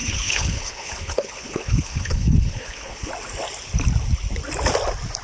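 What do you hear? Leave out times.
Wind gusting on the microphone in uneven low rumbles, over a faint hiss of wind and rippling lake water.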